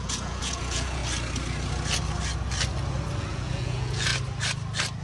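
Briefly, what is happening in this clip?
Fish scales being scraped off a large fish with a cleaver blade.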